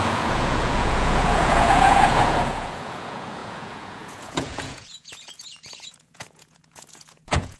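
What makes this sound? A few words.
crickets, car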